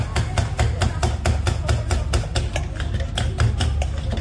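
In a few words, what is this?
kitchen utensil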